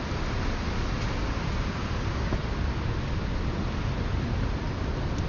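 Rushing water of a waterfall and the river below it: a loud, steady roar with no breaks.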